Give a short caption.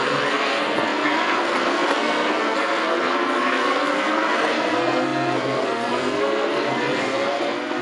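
A pack of 600cc supersport racing motorcycles, several engines at high revs at once, their pitch rising and falling as they accelerate and shift through the corners.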